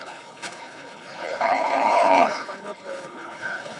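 A bullock lowing once, a loud call of about a second beginning midway, over the steady chatter of a crowd.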